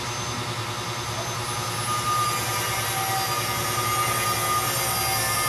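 Cooling fan of an HP EliteBook 830 G5 laptop spinning up at power-on: a steady whoosh that grows louder from about two seconds in. It is the sign that the machine is starting after the battery was refitted.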